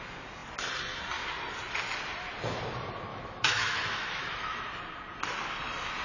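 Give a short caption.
Ice hockey play in an echoing rink: a series of sharp knocks from sticks, puck and boards.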